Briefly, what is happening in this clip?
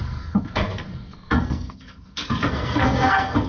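Replacement dryer heating element, a sheet-metal frame with coiled wire, being shoved up into the Whirlpool dryer's metal heater housing: sheet metal scraping and clattering, with several sharp knocks.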